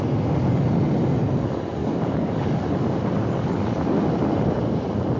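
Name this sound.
wind noise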